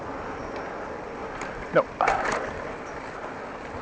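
Steady rush of wind on the microphone of a moving bicycle, with its tyres rolling over the pavement.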